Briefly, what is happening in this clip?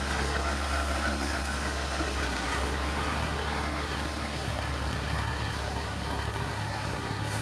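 Kenworth T660's CAT C15 550 hp inline-six diesel idling steadily.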